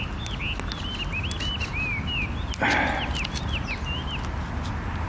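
An animal's rapid series of short, high-pitched rising-and-falling calls, with scattered sharp clicks and a single sharp knock about three seconds in.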